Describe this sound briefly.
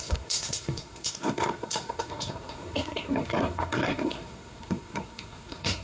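Irregular small clicks and taps of a Beyblade spinning top's plastic and metal parts being handled and pressed together while a stubborn top is forced into assembly.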